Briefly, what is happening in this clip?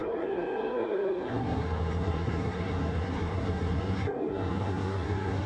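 A train's locomotive horn sounds the grade-crossing pattern, two long blasts, one short and one long, several notes at once, over the loud steady rumble of the passing train.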